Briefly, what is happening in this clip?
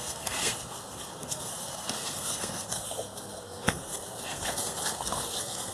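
A dog making a few brief, faint sounds over a steady hiss.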